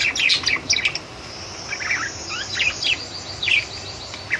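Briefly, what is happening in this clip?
Several budgerigars chirping and chattering in quick bursts of short, high, scratchy calls.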